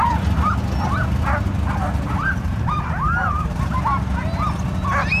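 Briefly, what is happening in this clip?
A team of harnessed sled dogs yipping and whining in many short, high-pitched cries, the excited noise of sled dogs held back from running.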